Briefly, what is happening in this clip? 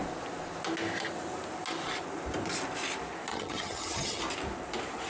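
A spoon stirring boiling wort in a large stainless steel brew pot, knocking against the pot's side every so often over the steady hiss of the rolling boil.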